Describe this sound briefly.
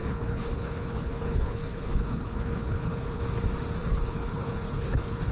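A few soft thumps of a stylus tapping a tablet screen as points are marked, over a steady electrical hum and hiss.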